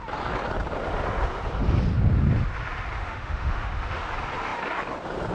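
Skis hissing and scraping over packed snow in a run of swells a second or so long, like a skier making turns, with a brief low rumble about two seconds in.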